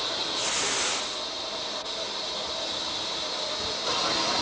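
Steam hissing from C38-class steam locomotive 3801 standing in steam: a steady hiss, with a louder blast of steam about half a second in and another near the end.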